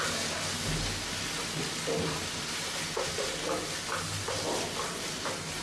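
A spatula stirring scrambled egg into a thick simmering masala in a non-stick pan: faint sizzling under irregular soft scrapes and taps of the spatula.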